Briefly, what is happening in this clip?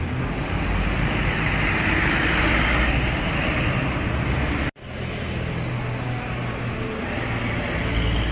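Large diesel intercity coaches driving past one after another, engines running with tyre and traffic noise, in several short clips joined by abrupt cuts.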